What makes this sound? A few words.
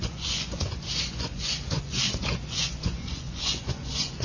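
craft knife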